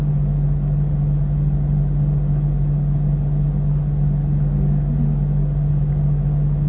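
A steady low hum, one even tone with a deeper drone beneath it, unchanging throughout.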